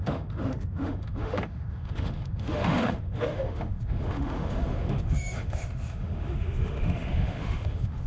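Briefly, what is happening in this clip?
Electric drivetrains of 1/10-scale RC rock crawlers whining in short bursts as they crawl, with scattered clicks, crunches and scrapes of tyres and chassis on sandstone and grit, over a steady low rumble of wind on the microphone.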